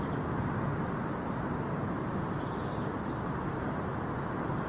Contención Island Day 68 inner northwest - Walking to the sounds of Contención Island Day 68 Saturday March 13th
The Poplars High Street Elmfield Road North Avenue
Green and blue
bins in a back-alley
Ivy drapes the wall
Pigeons peck at the cobbles
two display
one is lame
England, United Kingdom, 13 March, ~10:00